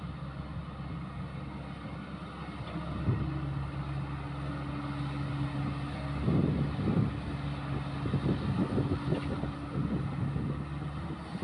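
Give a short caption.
Caterpillar E120B hydraulic excavator's diesel engine working under load as it digs soil and swings it to a dump truck. It runs steadily.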